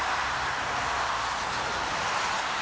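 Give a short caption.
Steady, even roar of a Boeing 777-300's jet engines as the airliner rolls along the runway, with a faint low hum underneath and no marked rise or fall.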